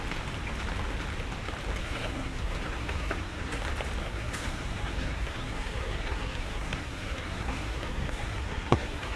berlin, friedelstraße: unter markise - the city, the country & me: in front of a café
under the awning of the café
the city, the country & me: july 7, 20122
99 facets of rain